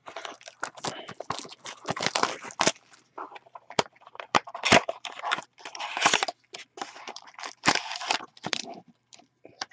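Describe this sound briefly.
Trading-card box packaging being opened by hand: cellophane, cardboard and a foil pack wrapper crackling and crinkling.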